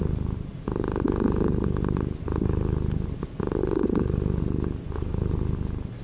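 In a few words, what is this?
cat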